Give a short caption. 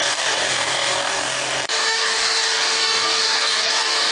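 Power saws cutting wood: a DeWalt 20V cordless jigsaw cutting plywood.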